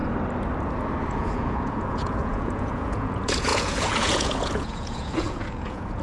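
A small striped bass splashing into the water as it is released, a short burst about three seconds in with two sharp slaps, over a steady low rumble.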